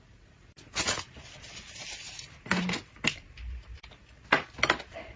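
Chopsticks clinking against ceramic plates and bowls: a handful of separate sharp clicks, the first about a second in, the rest spread through the second half.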